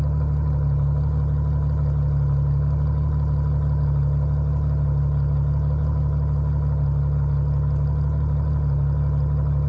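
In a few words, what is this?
car engine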